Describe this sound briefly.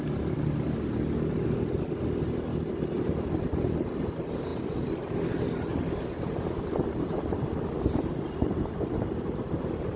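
Motor vehicle engine running while on the move, with wind rushing over the microphone.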